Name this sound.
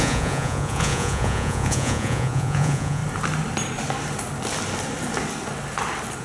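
footsteps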